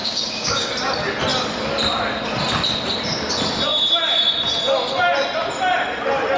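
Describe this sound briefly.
Basketball game on a hardwood gym floor: the ball bouncing, sneakers giving a couple of brief high squeaks, and players' indistinct calls, all echoing in a large hall.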